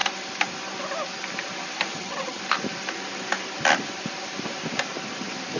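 Cordless drill driving screws into wooden pallet slats, with scattered sharp clicks and knocks; the loudest knock comes about four seconds in.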